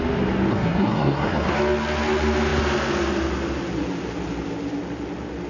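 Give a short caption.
A pack of NASCAR Cup Series stock cars with V8 engines running past at speed.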